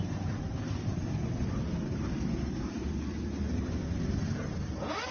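Many motorcycle engines running together as a large pack rides past, a loud, steady low drone. Near the end a brief pitched sound falls sharply in pitch over it.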